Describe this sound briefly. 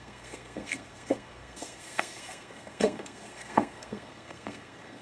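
Scattered clicks, clinks and knocks of pliers, a screwdriver and metal parts of a disassembled Hitachi Koki electric polisher being handled on a wooden tabletop.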